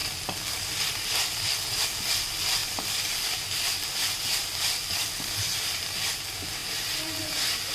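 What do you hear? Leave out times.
Shredded cabbage and green capsicum sizzling in a hot non-stick wok while a wooden spatula stirs them.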